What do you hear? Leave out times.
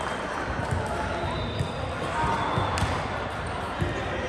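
Indoor volleyball play on a hardwood court in a large, echoing hall: sharp slaps of the ball being hit, short squeaks of shoes on the wooden floor, and players calling out.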